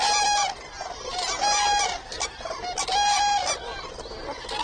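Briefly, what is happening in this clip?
A flock of common cranes calling.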